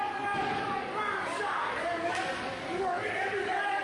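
Spectators shouting and calling out to the wrestlers at once, several voices overlapping.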